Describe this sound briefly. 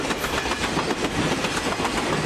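Container flat wagons of a long freight train rolling past, their wheels clattering steadily and continuously over the rail joints.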